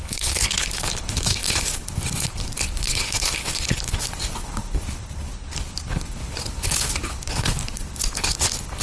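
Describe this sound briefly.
Thin plate of dry soap being cut with a blade and snapped apart by hand: irregular crisp cracks and crackling.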